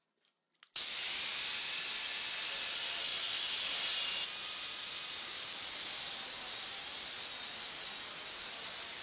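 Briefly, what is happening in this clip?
Angle grinder with a cut-off disc cutting through the metal tubes of a bicycle frame.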